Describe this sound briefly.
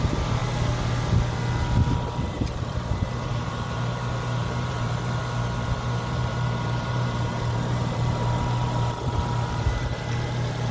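Tempstar outdoor AC condenser unit running, its Genteq fan motor turning.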